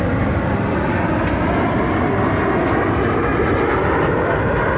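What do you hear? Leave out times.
Distant jet noise from a Blue Angels F/A-18 Hornet flying high overhead: a steady rushing sound that holds at an even level.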